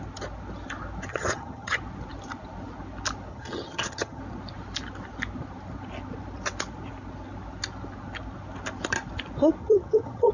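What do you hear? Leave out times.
Close-up eating sounds of a person biting into and chewing ripe mango: wet mouth smacks and sharp little clicks scattered throughout.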